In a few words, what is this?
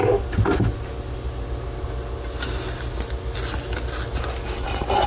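frying pan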